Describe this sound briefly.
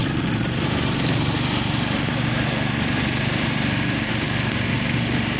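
Small boat outboard motor running steadily at cruising speed.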